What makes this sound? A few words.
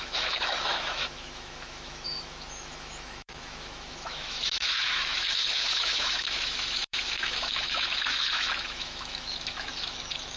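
elephant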